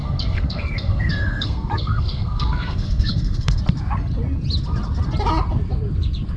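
Chickens and small birds calling in a yard: a rapid run of high chirps, about four a second, stops about two seconds in, with a few wavering whistled calls and some clucking, over a low steady rumble. Two sharp clicks come just after the middle.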